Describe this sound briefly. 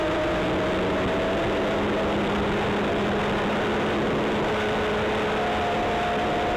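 OS .55AX two-stroke glow engine of a model trainer aircraft in flight, heard from a camera on its wing, its pitch sliding up and down as the throttle and airspeed change. A loud, steady rush of air over the camera runs under it.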